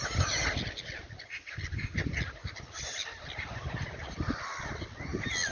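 A flock of black-headed gulls calling, with many short, harsh calls overlapping. The calls are loudest near the end, over a low rumble.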